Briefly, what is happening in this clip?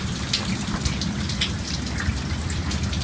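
Steady rain falling, with individual raindrops and drips landing as scattered sharp ticks, a few of them louder now and then.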